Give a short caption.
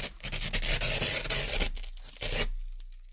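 Velcro hook-and-loop strips being ripped apart in a series of pulls: a few short rips.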